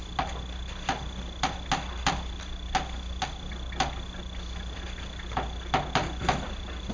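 Chalk clicking against a chalkboard while a line of words is written: a quick irregular run of sharp taps, about three a second, that stops near the end, over a steady low hum.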